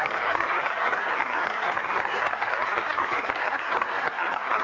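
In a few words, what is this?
applause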